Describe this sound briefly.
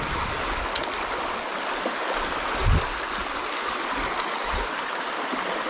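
Shallow river riffle running steadily over stones, a continuous rushing of water.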